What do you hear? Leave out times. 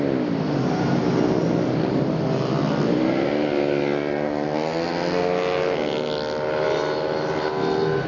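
Several race-tuned automatic scooters revving hard as they lap the circuit. Their engine notes overlap, rising under acceleration and falling away as they pass.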